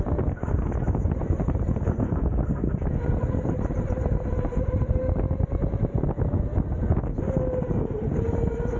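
Rental go-kart running at speed, heard onboard: a steady motor whine that wavers slightly in pitch, over a heavy rumble of wind buffeting the microphone and tyre noise.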